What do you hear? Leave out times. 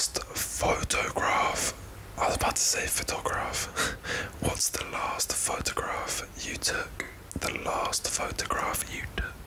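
A man whispering close to the microphone, with many short clicks between the words.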